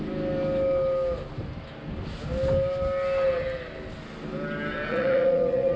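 A calf mooing three times, long drawn-out calls with a fairly high, steady pitch that bends down at the end of each.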